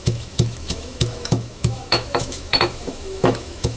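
Stone pestle pounding garlic cloves with crushed cumin and black pepper in a stone mortar: steady, sharp knocks about three a second.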